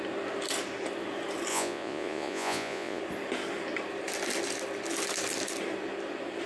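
A Parle-G glucose biscuit being bitten and chewed: faint dry crunches about once a second, thickening into a run of crunching a little past the middle, over a steady low hum.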